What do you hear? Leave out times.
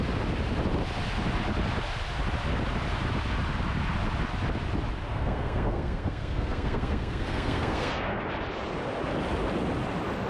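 Water rushing and splashing down a water slide, with wind buffeting the rider's camera microphone.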